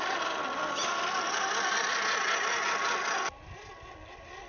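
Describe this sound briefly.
Electric motor and drivetrain of a scale RC Toyota 4Runner pickup whining as it drives, the pitch shifting with throttle over a steady hiss.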